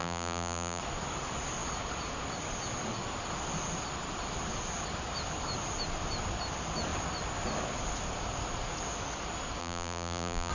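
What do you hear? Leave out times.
Rural outdoor ambience beside a railway line.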